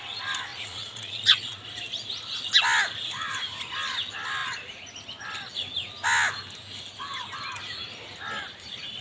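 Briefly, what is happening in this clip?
A flock of house crows cawing: short calls, singly and in quick overlapping clusters.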